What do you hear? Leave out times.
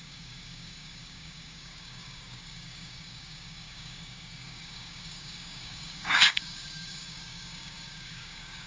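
Touchless car wash machinery heard from a camera on the car's roof.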